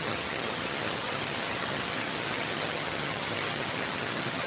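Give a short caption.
Steady, even hiss of background noise throughout, with a faint voice in the background.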